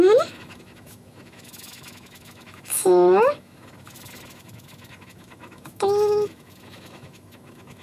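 A woman making three short hummed "mm-hmm" sounds about three seconds apart, the first rising in pitch and the loudest. Between them a marker scratches faintly on paper as she colours in letters on a chart.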